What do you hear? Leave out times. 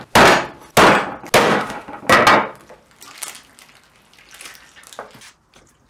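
Heavy meat cleaver chopping through a sheep's head on a wooden cutting board.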